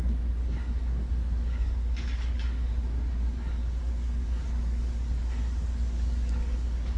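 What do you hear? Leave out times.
Sopwith Pup replica's engine idling on the ground with a steady low drone. The engine is running very hot after a flight cut short by extremely high cylinder head temperature, and is smoking.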